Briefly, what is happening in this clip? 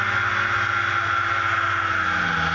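Small hovercraft's engine and propeller fan running under way at steady power.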